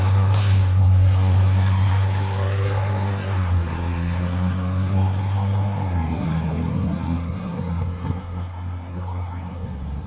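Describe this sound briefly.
A fire engine's diesel engine idles while a siren-like tone winds slowly down.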